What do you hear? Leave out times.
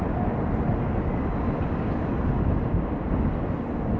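Electric train running on the tracks below.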